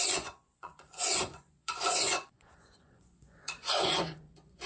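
Flat hand file rasping along the cutting edge of a steel lawn mower blade to sharpen it: five scraping strokes, three about a second apart, then a pause of over a second before two more.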